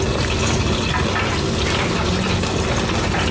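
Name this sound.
child humming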